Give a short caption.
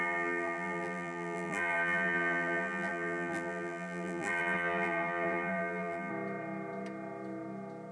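Urgos grandfather clock striking the hour of six on its chime rods.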